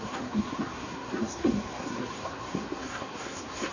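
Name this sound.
whiteboard eraser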